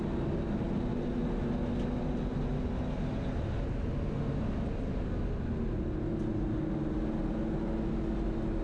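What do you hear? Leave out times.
In-cabin sound of a BMW E30 race car's naturally aspirated M30 straight-six engine driven hard on track, under heavy wind and road noise.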